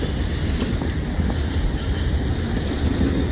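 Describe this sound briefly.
Mangrove jungle ambience.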